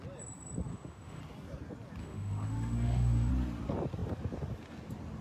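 A car engine passing close by, swelling for about a second and a half in the middle and then fading, over the murmur of voices in the lot.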